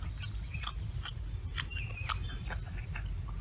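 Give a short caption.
A steady high-pitched insect drone over a low rumble, with scattered small clicks and smacks of eating grilled oysters from their shells.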